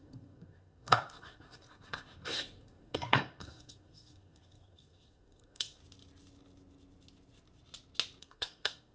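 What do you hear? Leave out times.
Dried red chili peppers being crushed and broken open by hand on a wooden cutting board.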